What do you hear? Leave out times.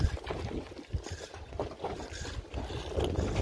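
Wind buffeting the microphone and water splashing and trickling against the hull of a small open boat at sea, uneven and without any steady engine hum.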